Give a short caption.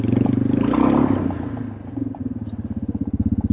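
Small off-road vehicle engine being ridden hard on a trail, revving up in two short bursts.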